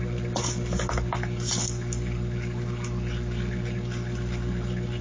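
A few light taps and a short scrape of a crayon on paper in the first two seconds, then only a steady low hum.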